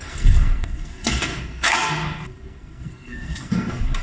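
Hard plastic clacks and knocks with some metallic rattle as the orange plastic base of a mechanical gumball vending machine is handled and pulled open to get at the coins. The loudest knocks come a little under half a second in and around one and a half seconds in, with a further cluster of clacks around three and a half seconds in.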